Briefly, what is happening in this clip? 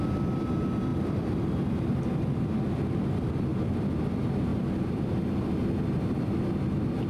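Steady low rumble of jet engines and airflow inside the cabin of a Boeing 767-300 airliner descending on final approach, with a faint thin whine in the background.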